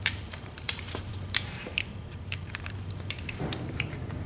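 Handling noise: about a dozen scattered light clicks and crackles as a torque wrench and a socket adapter are picked up and fitted together, over a faint steady low hum.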